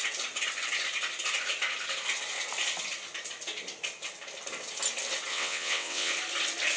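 Mustard and cumin seeds sizzling and spluttering in hot oil for a tempering (vaghar), a steady dense crackle full of small pops.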